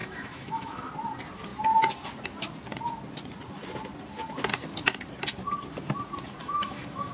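Eating sounds: plastic chopsticks clicking against a woven bamboo plate while picking up fried meatballs, and chewing. Behind them a bird calls over and over in short notes, the series stepping a little higher in pitch around five and a half seconds in.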